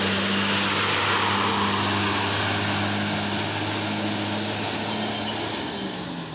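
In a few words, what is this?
bus engine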